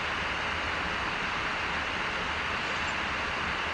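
Steady background hiss with a faint low hum: the recording's noise floor during a pause in the voiceover, with nothing else sounding.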